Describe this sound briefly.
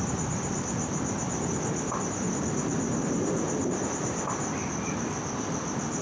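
Crickets trilling steadily, with several low rumbles of distant thunder coming and going.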